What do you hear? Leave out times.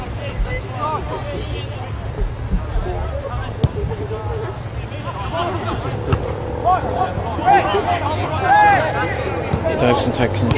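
Field-side crowd and player voices at a football match: scattered distant shouts and chatter over a steady low rumble.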